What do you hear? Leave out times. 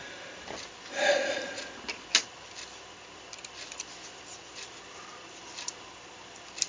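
Irregular sharp metal clicks and taps of a nut driver working the small nuts on a brass Regula cuckoo clock movement.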